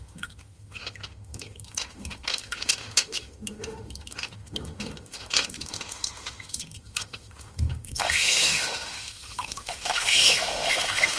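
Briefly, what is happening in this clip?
Aquarium internal filter's outflow splashing and gurgling, loud for two long stretches, with scattered small clicks and knocks of pebbles and a turtle's shell against the filter and glass as the turtle digs at the gravel under the filter.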